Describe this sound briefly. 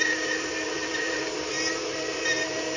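Spindle of a 4-axis CNC wood router running at high speed while a fine carving bit cuts a wooden bust: a steady whine of held tones over cutting hiss.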